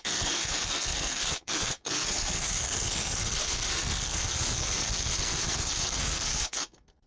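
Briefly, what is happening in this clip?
Cordless drill running at full speed, its bit boring into the seized steel bearing-carrier nut of an outboard gear case to split it free.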